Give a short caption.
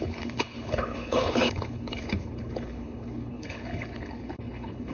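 Milk pouring from a carton into plastic cups at a cafe counter, with scattered knocks and clinks of cups and containers and a few louder splashy bursts, over a steady low hum.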